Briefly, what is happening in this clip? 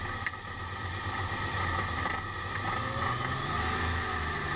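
Porsche 935's turbocharged flat-six idling, heard from inside the cockpit.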